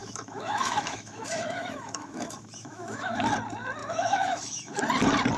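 Radio-controlled scale crawler's electric motor and gearbox whining, rising and falling in pitch as the throttle is worked, with knocks as the truck bumps over the ground, the loudest about five seconds in.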